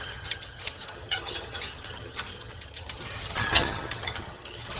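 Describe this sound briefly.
Pet parakeets in a cage: scattered short high chirps and clicks.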